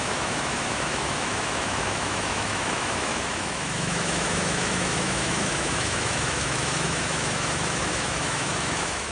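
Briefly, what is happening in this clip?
Heavy rain pouring onto a flooded street: a dense, steady hiss.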